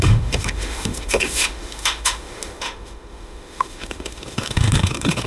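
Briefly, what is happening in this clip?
A hammer driving a steel chisel to chip old mortar out of a hole in brickwork.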